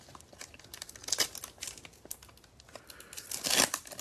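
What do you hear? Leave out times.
Foil cello wrapper of a Mosaic football card pack crinkling and tearing as it is ripped open by hand. It starts faint and sparse.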